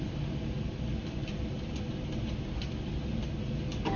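Silhouette Cameo 3 cutting machine running: a low hum with scattered light ticks, then a steady motor whine starts about three and a half seconds in.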